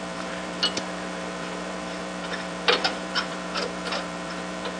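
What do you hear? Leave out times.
Light metallic clicks and taps, a handful spread through, as a wire is fastened and tightened onto a capacitor's bolt terminal, over a steady electrical hum.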